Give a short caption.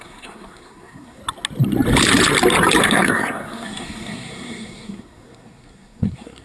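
Scuba regulator breathing heard underwater.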